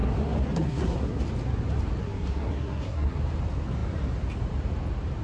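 Steady hum and low rumble of a metro train standing at a station platform with its doors open, mixed with indistinct voices.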